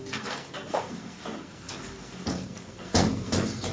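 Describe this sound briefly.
Whiteboard being wiped clean with a cloth eraser: irregular rubbing strokes of varying strength.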